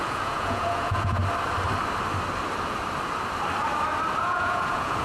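Fast whitewater rushing through a narrow gorge, a steady hiss of water, with a few low thumps about a second in.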